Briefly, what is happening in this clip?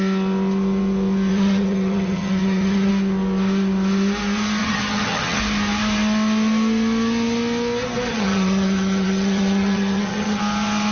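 Peugeot 405 STi race car's four-cylinder engine heard from inside the cabin under load.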